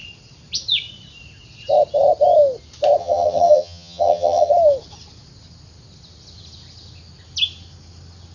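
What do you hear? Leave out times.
Spotted dove cooing.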